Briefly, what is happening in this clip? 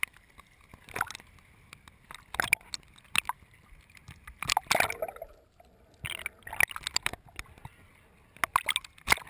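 Water sloshing, gurgling and splashing around a GoPro's waterproof housing as it bobs in and out of the surface, in irregular bursts with sharp clicks.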